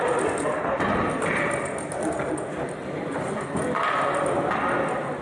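Foosball table in play: the ball knocked about by the figures on the rods, with a string of sharp knocks and clacks.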